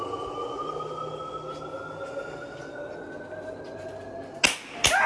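A slowly rising, siren-like tone of a few pitches sounding together, ending in two sharp hits about a second apart just before the end.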